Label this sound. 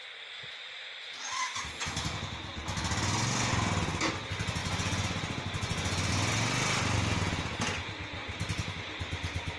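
engine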